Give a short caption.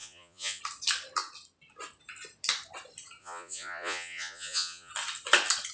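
Close-up eating sounds of people biting and chewing singaras (deep-fried Bengali samosas): irregular crunches and crackles of the fried pastry crust between chewing noises.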